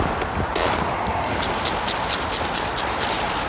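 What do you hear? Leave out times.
Fly reel clicking while a hooked carp is played on the fly rod.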